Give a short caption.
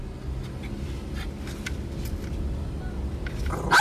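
Small pet dog barking in short bursts, about nine barks, singly and in quick pairs.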